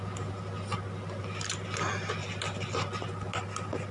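Small clicks and soft crinkles of plastic kit parts and their plastic bags being handled. They are scattered and irregular, starting about one and a half seconds in, with a few sharper ticks near the end.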